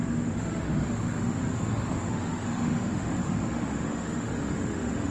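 Steady low rumbling background noise with a faint high steady whine over it, unchanging throughout.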